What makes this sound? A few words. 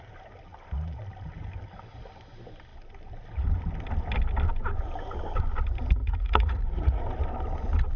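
underwater noise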